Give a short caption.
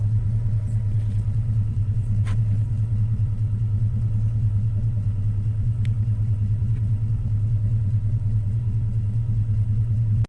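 Steady low rumble that does not change.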